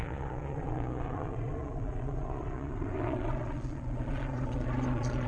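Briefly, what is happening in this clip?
A motor engine drones steadily with a low hum.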